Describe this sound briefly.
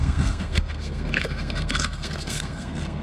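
A freshly landed grey mullet flapping on concrete paving stones.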